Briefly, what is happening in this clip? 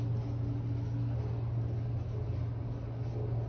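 Hydraulic elevator cab descending.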